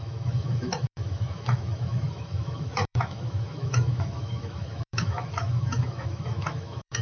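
Light, irregular taps and short scratches of a stylus writing on a screen, over a steady low hum; the background cuts out for an instant about every two seconds.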